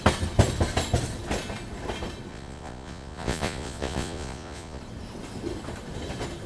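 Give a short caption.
Wheels of a moving passenger train clattering over rail joints and points, with steady running rumble and wind noise at the open side of the coach.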